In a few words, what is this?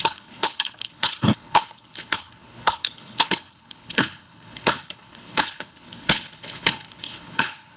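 hatchet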